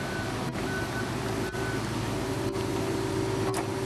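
Diesel engine of a wheeled excavator running steadily. A backup alarm beeps about once a second for the first two seconds, then stops.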